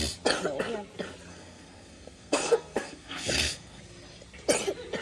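A person coughing in short bouts, about five coughs: two near the start, two in the middle and one near the end.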